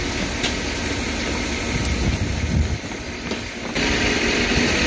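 Truck engine running with a steady low rumble. The sound changes abruptly about two and a half seconds in and again about three and a half seconds in.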